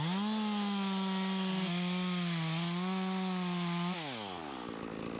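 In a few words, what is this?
chainsaw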